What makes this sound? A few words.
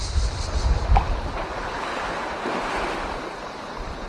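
waterfall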